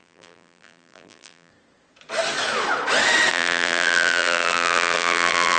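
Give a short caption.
Cordless drill/driver driving a wood screw into a wooden board.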